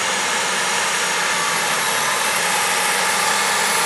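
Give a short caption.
New Holland tractors with push blades running under load while packing a corn silage pile: a steady rushing machine noise with faint whines that rise and fall.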